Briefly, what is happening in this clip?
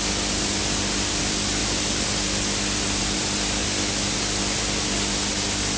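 Steady, unchanging hiss with a constant low hum beneath it and nothing else: the noise floor of a silent film's video transfer, not sound from the trains.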